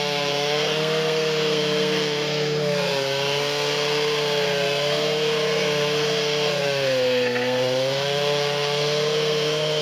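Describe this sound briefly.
Peugeot Fox 50cc two-stroke moped engine held at high revs in a burnout, the rear tyre spinning on the spot.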